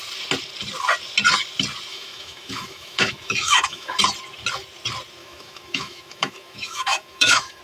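Metal ladle stirring a watery pea-and-masala gravy in a steel kadhai, with irregular scrapes and clinks of the ladle against the pan.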